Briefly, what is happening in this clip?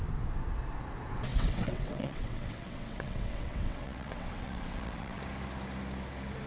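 Low rumble of road traffic.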